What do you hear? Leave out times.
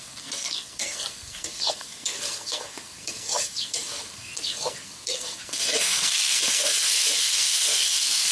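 Spice masala frying and sizzling in a metal kadai while a metal spatula stirs it, scraping and clicking against the pan.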